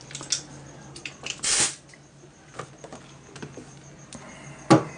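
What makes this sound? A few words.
air blow gun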